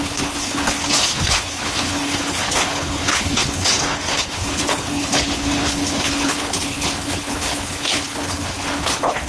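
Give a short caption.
Pole-and-line tuna fishing: a steady hum from the boat and rushing water spray along the hull, with frequent sharp slaps and knocks as fish are swung aboard and land on the deck.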